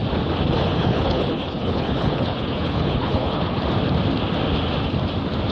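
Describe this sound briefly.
Wind buffeting the microphone, with water rushing and spraying past the hulls of a Hobie 20 catamaran sailing fast at about 14 knots. It is a steady, rough rush of noise, heaviest in the low end.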